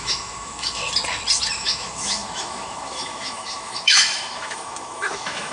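Wild birds chirping and calling, a run of short high chirps followed by one louder, short call a little after three and a half seconds in.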